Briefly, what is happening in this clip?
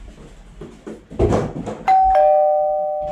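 A thump.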